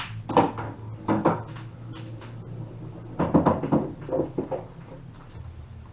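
Pool shot on a pool table: sharp clicks as the cue ball is struck and hits an object ball, then a cluster of knocks and a short rumble about three seconds in as the potted ball drops and rolls through the table.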